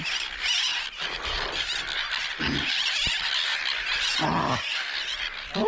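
A seabird nesting colony calling all at once: many high, shrill cries overlapping without a break. A few short, lower sounds stand out below them, the loudest about four and a half seconds in.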